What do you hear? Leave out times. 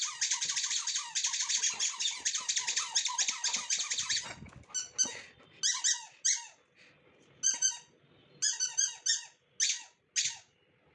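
Squeaky dog toy squeaking as a Labrador retriever chews it.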